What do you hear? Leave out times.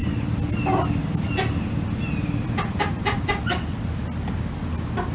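Chickens clucking: a few single clucks.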